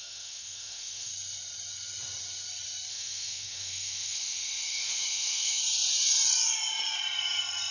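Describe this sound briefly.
Zip line trolley rolling along the steel cable with a rider.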